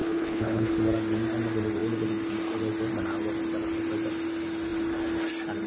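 Portable electric pressure washer running with a steady motor hum while its lance sprays a hissing jet of water.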